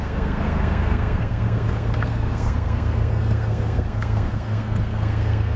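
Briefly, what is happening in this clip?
Engine and road noise heard from inside a moving vehicle.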